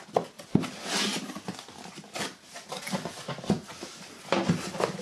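Paper and cardboard rustling as a shipping box is unpacked and packing paper pulled aside, with a few sharp knocks of small boxes and cardboard being handled.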